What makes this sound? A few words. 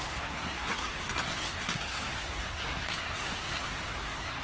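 ice melt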